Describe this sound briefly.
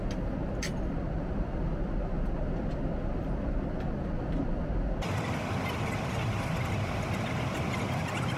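Steady cabin noise of a Boeing 777-300ER in cruise, a constant rumble and rush of air.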